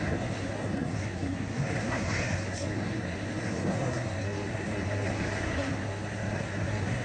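Diesel engine of a material-handling excavator running steadily as its hydraulic grapple crushes and tears apart a boat hull, with cracking and screeching of the breaking hull and a few sharp cracks.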